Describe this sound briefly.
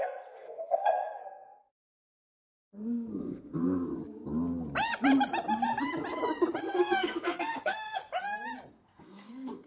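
Spotted hyena vocalising.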